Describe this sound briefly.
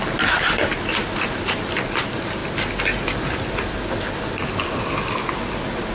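A person eating: chewing, with scattered small clicks as chopsticks and a plastic food container are handled and set down.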